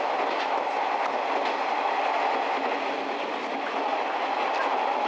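Futatsuboshi 4047 diesel train, converted KiHa 40/47 railcars, running at speed and heard from inside the passenger car: a steady rumble of wheels on rails with a few faint clicks.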